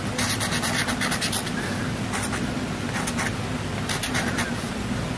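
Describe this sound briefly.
Felt-tip marker scratching faintly on a paper card in short, scattered strokes as small squiggles are drawn, a few quick strokes at a time with short pauses between.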